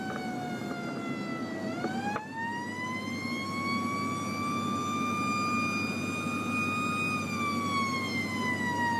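Fire engine siren wailing over the truck's engine drone, heard from inside the cab. The pitch slides down, jumps back up about two and a half seconds in, rises and holds high for a few seconds, then glides slowly down near the end.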